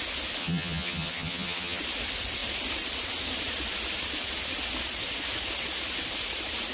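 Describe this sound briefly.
Steady, even hiss of flowing stream water.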